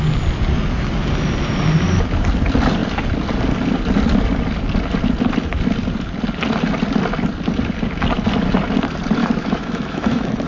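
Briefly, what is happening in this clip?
Wind buffeting the microphone of a camera on a moving bicycle, mixed with the crackle and rumble of tyres rolling over a gravel trail.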